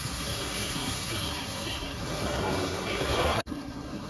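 A scooter riding through a flooded road in heavy rain: water splashing up from the tyres, with wind rumbling on the microphone. The noise builds a little around three seconds in, then drops suddenly to a quieter stretch.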